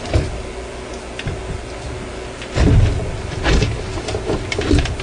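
Record changer's mounting board being lifted and tilted up out of a record player cabinet: scraping and a few knocks against the cabinet, the sharpest about four and a half seconds in.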